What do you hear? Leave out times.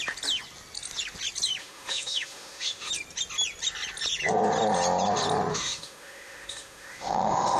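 Small birds chirping in quick, repeated falling calls.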